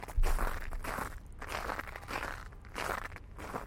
Mont-Saint-Guibert, Belgique - Black ice
Walking in the black ice, inside the Hayeffes school. It's particularly frozen and dangerous in this village where slopes are everywhere !
Mont-Saint-Guibert, Belgium, 7 January 2017, 20:57